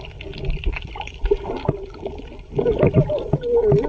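Water sloshing and splashing close to the microphone, with small irregular knocks and a low rumble. A muffled voice is heard briefly near the end.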